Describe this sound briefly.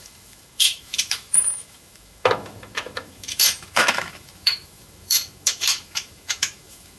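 Irregular metallic clicks, taps and clinks of a screwdriver working on the screws and fittings of a gas furnace's draft inducer blower as it is taken apart.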